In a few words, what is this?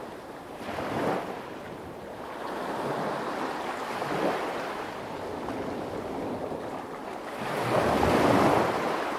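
waves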